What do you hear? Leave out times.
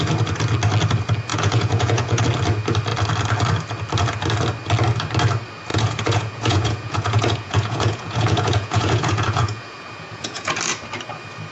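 Rapid, irregular clicking and scraping of a rake pick worked in and out of a six-pin Mila euro cylinder lock, raking the pins along the bottom of the keyway.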